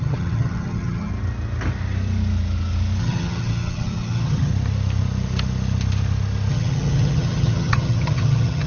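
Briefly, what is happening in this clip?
Opel Omega B's 2.0-litre X20SE inline-four petrol engine idling steadily, with its oil filler cap removed.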